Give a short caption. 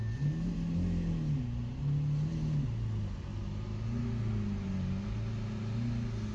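Lamborghini Aventador SV's V12 engine heard from inside the cabin: a steady idle.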